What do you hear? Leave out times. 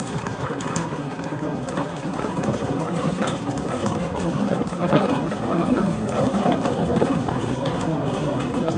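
A heavy vehicle's engine running out of view, getting steadily louder as it comes closer, with scattered knocks and rattles.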